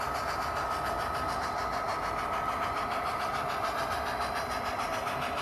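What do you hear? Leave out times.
Model trains running on the layout: a steady drone with a constant whine, the engine sound of a passing model diesel locomotive.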